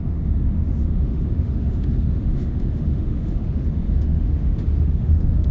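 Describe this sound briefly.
Car driving on a paved street, heard from inside the cabin.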